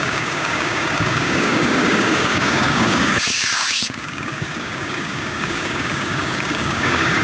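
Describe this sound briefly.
Wind rushing over a camera microphone worn by a skydiver under an open parachute canopy, a steady noisy rush.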